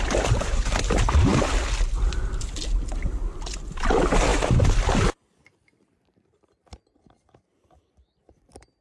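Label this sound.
fish splashing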